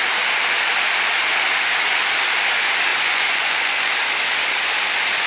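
River water spilling over a low rock ledge into a pool, a small waterfall giving a steady, even rushing sound.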